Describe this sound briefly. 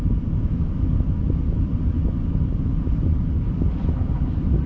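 Siemens Combino tram from the driver's cab.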